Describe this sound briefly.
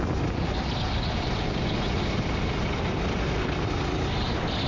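Petrol engine of a Sodi rental go-kart heard onboard while lapping, its pitch rising and falling with speed through the corners, over steady wind and road noise on the microphone.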